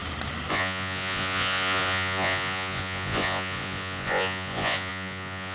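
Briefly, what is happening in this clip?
Food sizzling in a steel wok over a wood fire.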